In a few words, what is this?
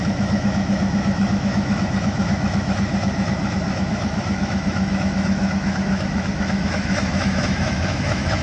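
diesel locomotive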